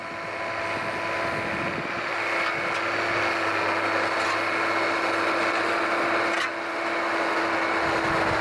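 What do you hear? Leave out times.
Ford 8830 tractor's 6.6-litre diesel engine running steadily under load while pulling a disk through sod.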